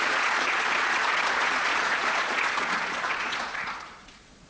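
Audience applauding, dying away about four seconds in.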